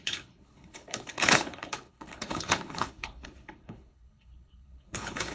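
Foil feed bag crinkling as it is handled and turned over: a run of sharp, irregular crackles, with a brief pause about four seconds in.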